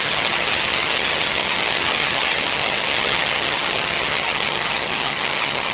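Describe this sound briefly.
Steady rushing roar of a large waterfall, muddy high water pouring over a wide rock ledge into the pool below.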